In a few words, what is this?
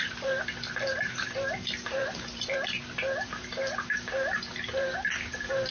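espresso maker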